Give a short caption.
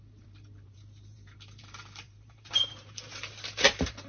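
Plastic-bagged comic books rustling as they are handled and swapped.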